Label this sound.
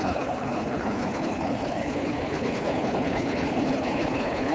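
freight train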